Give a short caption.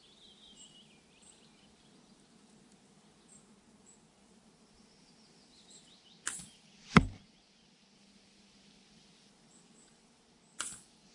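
Longbow shots.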